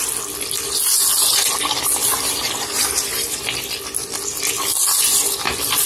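A wooden spoon stirs thick chicken curry gravy in an aluminium pressure-cooker pan, making wet sloshing and scraping sounds. Louder swishes come about a second in and again around five and six seconds.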